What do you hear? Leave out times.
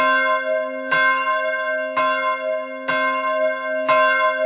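The smallest of three church bells, a 245 kg Rudolf Perner bronze bell cast in Passau in 2009 and tuned to c'', ringing alone as it swings. Its clapper strikes in a steady rhythm and the tone rings on between strokes.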